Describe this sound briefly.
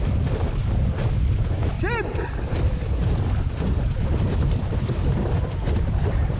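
Wind buffeting the microphone over the rush and splash of water along a windsurf board's hull as it sails at speed.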